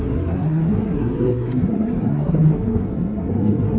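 Porsche Taycan electric drivetrain heard from inside the cabin with the artificial Electric Sport Sound switched off: a steady low road-and-tyre rumble under a faint motor whine with a few thin tones gliding slowly upward, like a suburban train.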